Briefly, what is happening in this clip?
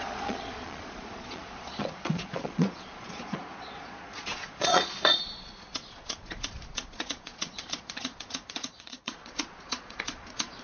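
Plastic trigger spray bottle being pumped to pressure-test a small copper boiler with water.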